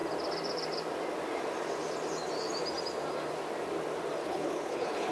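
Steady outdoor background noise, with two short runs of high, rapid chirping: one about half a second in, another about two and a half seconds in.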